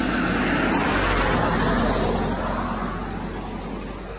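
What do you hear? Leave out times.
A car passing by on the road.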